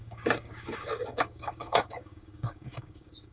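Handling noise from a heavy 850 treble compression driver being turned and set against a plastic speaker horn: irregular clicks, light knocks and scrapes of metal on plastic.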